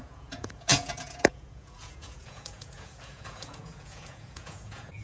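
Metal mess-tin pot and its folding handle clanking on a wire grill as the pot is set down. A few light clicks, then two sharp metallic clanks about half a second apart around a second in, the first one ringing briefly.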